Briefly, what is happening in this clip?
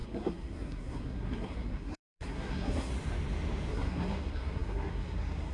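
JR Kyushu Seaside Liner train running, heard from inside the car: a steady low rumble of the moving car and wheels on the rails.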